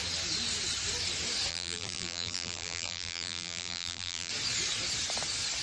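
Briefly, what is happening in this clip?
Hundreds of starlings calling at once: a steady, dense chatter of many overlapping high squeaks and whistles.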